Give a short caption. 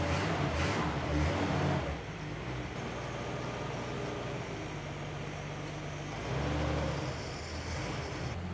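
A 1965 Ford Falcon's inline six with an Autolite 1100 carburetor running just after a start.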